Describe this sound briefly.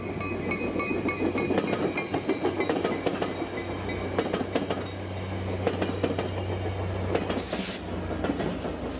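Caltrain commuter train of Nippon Sharyo gallery cars passing close, pushed by its diesel locomotive.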